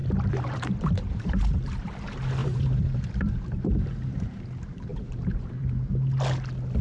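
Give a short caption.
Wind and water around a kayak, with scattered knocks and clatter as a fish is handled on board, over a low hum that cuts in and out.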